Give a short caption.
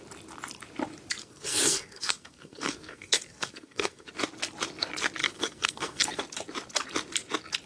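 Close-miked eating of jjapaghetti black bean noodles with green onion kimchi.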